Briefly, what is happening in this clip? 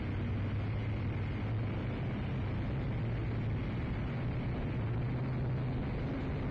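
Motor and propeller of a radio-controlled model aircraft heard close up from its onboard camera: a loud, steady drone with a held high whine over rushing wind noise.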